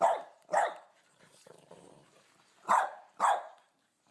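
Boston Terrier puppy giving four short, sharp barks in two pairs, two right at the start and two about three seconds in, guarding its beef-tail chew from a reaching hand.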